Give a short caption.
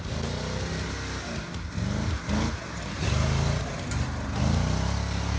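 The 5.7-litre V8 of a 1982 Jeep CJ7 revving up and falling back several times under throttle.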